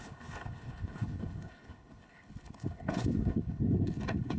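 Knife clicking against a cutting board as green chillies are slit, over a low rumble. It gets louder and busier about three seconds in.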